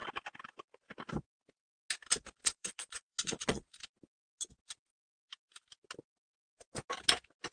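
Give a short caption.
Scattered metal clicks and clinks from a homemade steel pipe bender being handled and put together.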